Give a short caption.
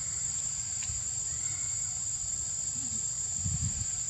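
Steady, high-pitched drone of insects, unbroken throughout.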